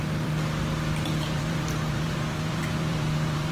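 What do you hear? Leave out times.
Steady low electrical hum and hiss of a small kitchen's room tone from a running appliance.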